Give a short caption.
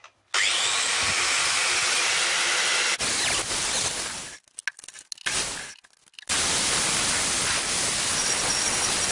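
Hand-held angle grinder running and grinding in three long stretches, stopping briefly between them. The first stretch begins with a short rising whine as the disc spins up.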